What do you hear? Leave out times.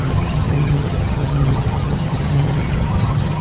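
Insects trilling steadily at a high pitch in a cricket-like chorus, the trill now smooth, now rapidly pulsed.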